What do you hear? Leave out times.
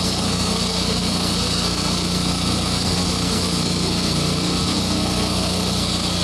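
Wood-Mizer LT40 band sawmill sawing a cherry log: the band blade hisses through the wood over the steady sawmill engine.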